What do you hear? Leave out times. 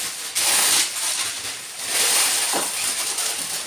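Packing paper rustling and crinkling in irregular bursts as stuffing is pulled out of a new tall riding boot.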